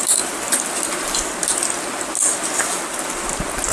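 A person chewing a mouthful of cheesy pizza: faint wet mouth smacks and clicks every second or so, with a brief hummed "mm" just after the start.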